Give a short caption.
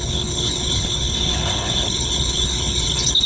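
Crickets trilling steadily in one high, unbroken tone.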